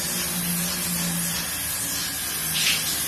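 Water spraying steadily from a handheld shower head fed by an instant electric water heater, a constant even hiss.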